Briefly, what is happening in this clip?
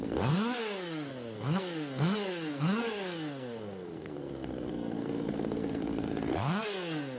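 A small two-stroke chainsaw engine running and being revved over and over.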